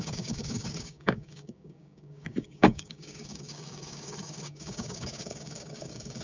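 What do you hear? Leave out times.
Small metal gun parts of a stripped Beretta clicking and knocking as the trigger group is handled.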